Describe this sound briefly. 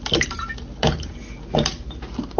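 Whisky poured from a bottle into a glass.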